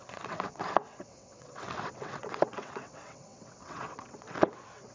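Large kitchen knife slicing a head of green cabbage on a wooden cutting board: crisp, irregular crunches of the leaves being cut, with sharp knocks of the blade on the board, the loudest near the end.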